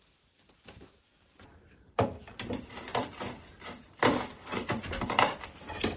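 A steel pry bar working through loose brick rubble. After a faint start, a run of irregular clattering knocks and scrapes begins about one and a half seconds in as broken bricks and mortar chunks are levered and tumble against each other.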